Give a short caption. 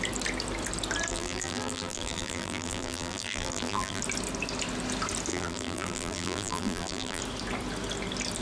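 Water trickling and splashing steadily down a small tabletop decorative waterfall fountain into its basin, full of fine drips.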